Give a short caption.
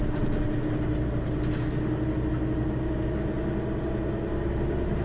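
Mercedes-Benz Citaro city bus engine running at a stop. A whine wavers up and down in pitch.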